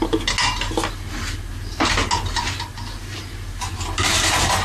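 Light kitchen clatter as eggs are set into a stainless steel pot of water and a plastic bowl is handled: a sharp knock about half a second in, a few more knocks around two seconds, and a rattle of handling near the end.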